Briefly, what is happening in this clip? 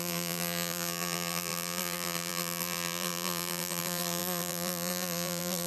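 Oliver 299-D 24-inch planer running with a steady machine hum from its 5-horsepower direct-drive motor and four-knife cutterhead.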